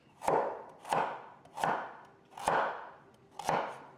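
A chef's knife slicing carrots on the bias, striking a wooden cutting board: five crisp cuts, each a sharp knock that fades quickly, about one every second or less.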